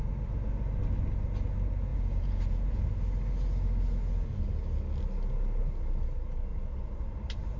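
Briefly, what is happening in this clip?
Scania S500's V8 diesel engine running as the truck drives slowly, heard from inside the cab.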